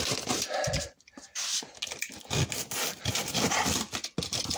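A cardboard shipping box being opened by hand: a plastic packing strap pulled off and the cardboard flaps scraping and rustling, in an irregular string of scrapes with a short pause about a second in.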